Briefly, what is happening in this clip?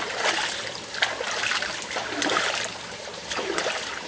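Splashing as hands scoop and pour water in a shallow rocky stream, in several irregular bursts with pauses between them, over the stream's steady trickle.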